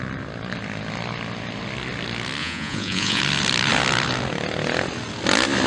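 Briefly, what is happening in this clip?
Motocross bike engines revving hard as the bikes pass and jump, the pitch rising and falling again and again with the throttle, in several passes.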